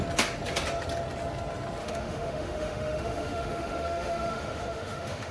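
A plastic supermarket shopping cart is pulled free from a stacked row with a few sharp knocks. It is then rolled across a tiled floor, with a steady whistling whine from its wheels while it rolls.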